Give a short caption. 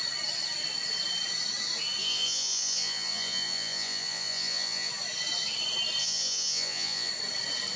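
Outdoor chorus of insects and birds.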